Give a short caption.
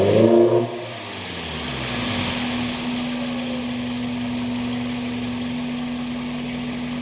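A 2000 Toyota Previa's 2.4-litre four-cylinder engine idling.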